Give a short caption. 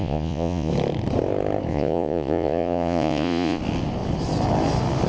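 Motocross bike engine at full race effort on the onboard microphone, its pitch rising and falling again and again as the rider accelerates out of the turns and shifts through the gears.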